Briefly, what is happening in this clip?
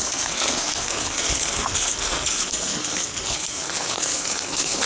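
Steady crunching and crackling of steps on a shell-and-pebble beach, from a pony's hooves and a person walking beside it.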